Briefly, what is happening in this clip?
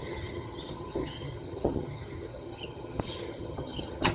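A few sharp knocks and clicks from an iron security grill door frame being handled and pressed into a doorway.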